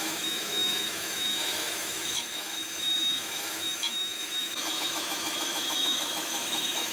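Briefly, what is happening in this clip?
Metalworking tools in a workshop.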